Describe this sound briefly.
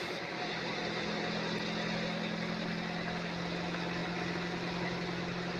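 Sawmill band saw running and cutting lengthwise through a teak log: a loud, steady mechanical roar.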